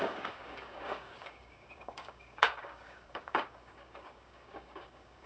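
Hands working cord at a wooden crossbar of a toboggan: light rustling and scraping, then a few sharp clicks about two and three seconds in, quieter in the second half.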